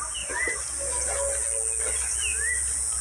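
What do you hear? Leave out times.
A steady high-pitched insect drone.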